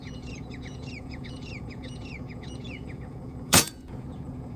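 Small birds chirping in a quick series of short falling calls over a steady low hum. Then, near the end, a single sharp crack: a shot from a PCP air rifle.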